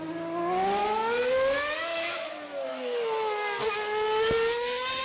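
Car engine accelerating, its pitch climbing, sagging in the middle, then climbing again before it cuts off.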